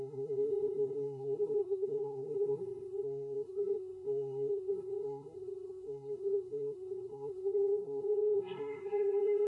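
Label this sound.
singing bowl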